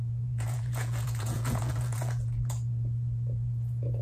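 Crinkling and small clicks of a plastic container and decorations being handled while gingerbread cookies are decorated, over a steady low hum.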